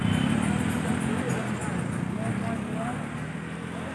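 Crowd chatter: many voices talking at once, with no single clear speaker, over the low running sound of a motor vehicle's engine.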